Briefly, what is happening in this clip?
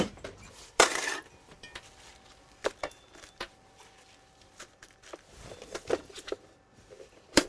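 Clicks and knocks of a coffee pod machine being handled.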